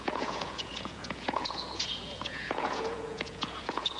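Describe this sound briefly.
Tennis rally.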